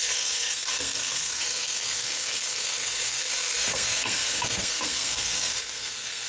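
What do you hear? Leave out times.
Chicken wings sizzling as they sear in a hot stainless-steel pot.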